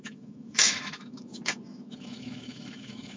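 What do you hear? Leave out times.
Round rat-tail file rasping on a small wooden lure blank held in a vise, in a run of short, irregular strokes; a few strokes are sharper and louder than the rest.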